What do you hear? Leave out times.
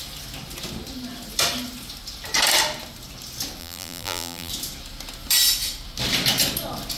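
Dishes being washed by hand at a kitchen sink: ceramic plates and cutlery clinking and clattering in irregular short bursts, with the tap running.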